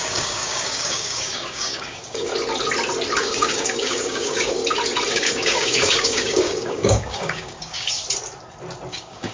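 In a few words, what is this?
kitchen tap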